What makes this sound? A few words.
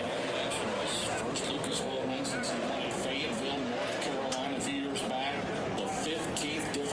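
race car engines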